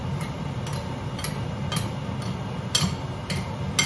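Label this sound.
spoon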